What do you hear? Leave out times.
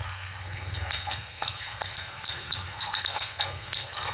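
Pig-tailed macaque grooming a sleeping infant.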